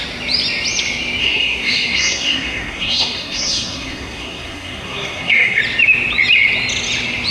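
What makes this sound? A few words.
forest chorus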